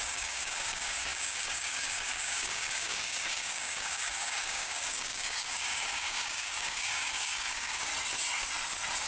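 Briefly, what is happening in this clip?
Pressure washer spraying a jet of water onto a vehicle's drum brake assembly, with the drum removed: a loud, continuous hiss of spray and water spattering off the brake shoes and backing plate.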